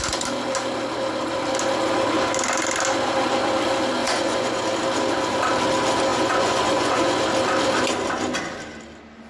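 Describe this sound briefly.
Drill press running with a Tapmatic tapping head, a steady mechanical whir with a hum as it feeds a tap into a metal block and reverses it out.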